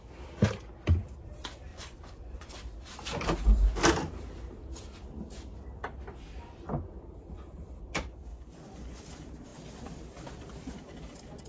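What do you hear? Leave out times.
Metal lockers being handled: scattered clicks and knocks of latches and doors.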